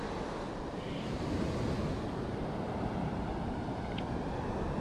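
Small surf waves washing up a sandy beach, a steady rushing wash, with wind buffeting the microphone.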